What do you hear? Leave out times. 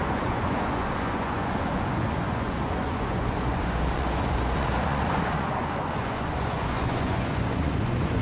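V8 engines of performance cars driving past one after another on a city street, among them an Audi RS6 Avant and a Fox-body Ford Mustang GT convertible, the engine notes rising and falling as they go.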